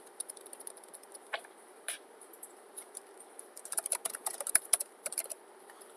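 Computer keyboard typing: a few scattered keystrokes, then a quick run of keys about three and a half seconds in.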